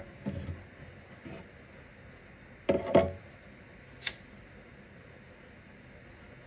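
Handling noises in a small room: a couple of knocks and clacks of hard objects right at the start, another pair about two and a half seconds in, then a brief high hiss.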